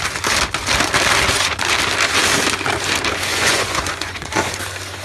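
Kraft paper wrapping rustling and crinkling as it is folded back by hand, dense at first and growing quieter toward the end.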